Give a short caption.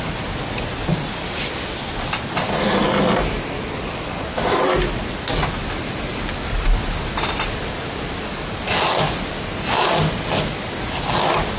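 Pencil drawing marking lines on wooden boards.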